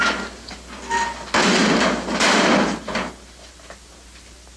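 Metal school locker door being worked open: a short squeak near the start and again about a second in, then two rattling, clattering noises about a second and a half and two and a half seconds in.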